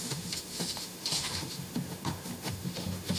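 Scattered light clicks and taps over a faint steady room hum, with one sharper click about two seconds in: small handling noises of laptops and phones in a quiet room.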